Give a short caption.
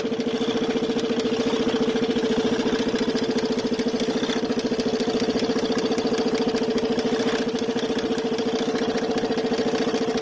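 Freightliner Cascadia's Detroit DD-series inline-six diesel idling steadily with a fast, even pulse, running with the engine noise that was traced to a broken piston.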